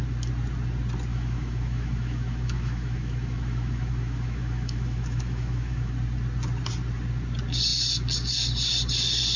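Steady low hum under scattered faint clicks of typing on a computer keyboard, with a short burst of crackly rustling about seven and a half seconds in.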